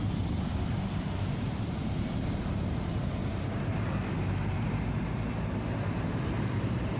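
Jammed city traffic, with the engines of large coach buses running close by: a steady low rumble.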